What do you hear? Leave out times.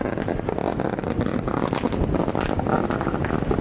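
Ocean surf washing in, with water splashing around the legs of people wading through it: a steady rushing and crackling noise.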